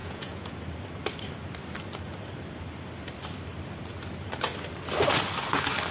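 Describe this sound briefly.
A few faint scattered clicks.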